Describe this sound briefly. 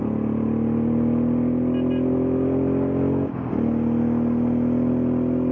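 Bajaj Pulsar F250's single-cylinder engine accelerating through the gears.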